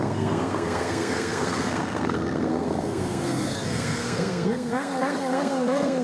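A column of motorcycles riding past, engines revving, with repeated rising and falling notes from several bikes in quick succession after the middle and one sharp rev near the end.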